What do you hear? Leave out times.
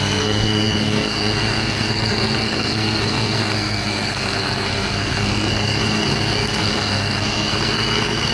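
FPV quadcopter's electric motors and propellers whining in flight, heard from the camera on board.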